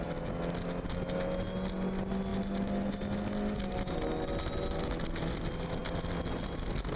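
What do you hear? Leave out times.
Mazda MX-5's four-cylinder engine under hard acceleration, heard from the open cockpit.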